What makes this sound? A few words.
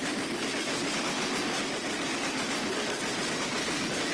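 freight train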